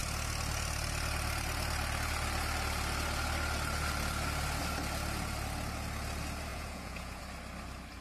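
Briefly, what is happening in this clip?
Diesel farm tractor engine running steadily while working through mud.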